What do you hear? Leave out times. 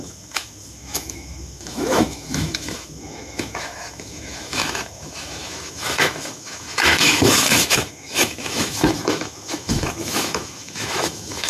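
Cardboard retail box being handled and opened by hand.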